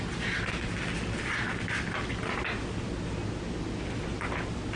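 A few light clicks and knocks with soft rustling in between, as small objects are handled close by.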